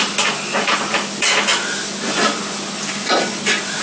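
Scattered light clicks and taps of an electric water heater's sheet-metal access cover being worked loose and lifted off. Two sharper clicks stand out, one in the first half and one near the end, over a faint steady hum.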